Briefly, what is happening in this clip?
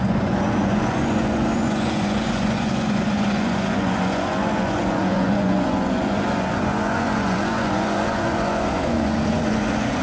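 Lifted mud trucks' engines running hard at high revs as they plough through a mud pit.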